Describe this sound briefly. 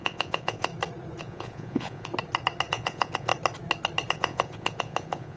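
Knife slicing onions on a wooden chopping board.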